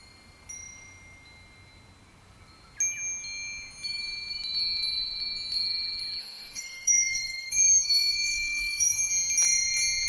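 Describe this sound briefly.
An ensemble of five Japanese wind chimes (Myochin fire-chopstick chimes, Nambu cast-iron, Nousaku and sanukite stone chimes) ringing in the breeze, with clear, long-ringing high tones struck at irregular intervals.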